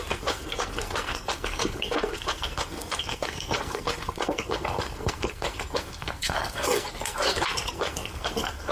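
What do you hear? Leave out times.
Close-miked eating sounds: wet chewing, lip smacks and slurping as saucy food in chili oil is sucked off chopsticks, a dense crackle of short wet clicks.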